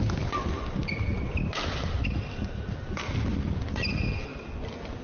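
Badminton doubles rally: a string of sharp racket strikes on the shuttlecock, each half a second to a second and a half apart. Between the strikes, short high squeaks of court shoes on the floor.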